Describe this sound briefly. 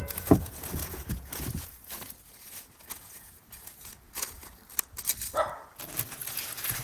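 A large kitchen knife slicing a red onion on a wooden cutting board.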